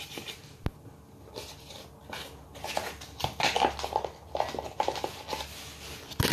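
Paper sachet of Swiss Miss hot cocoa mix being torn open and its powder shaken into a mug: crinkling and rustling of the packet, with a sharp click about a second in and a short, louder thump near the end.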